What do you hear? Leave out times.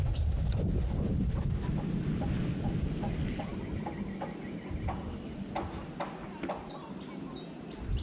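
Gusty wind buffeting an action camera's microphone in uneven rumbling gusts, with a few sharp clicks scattered through it.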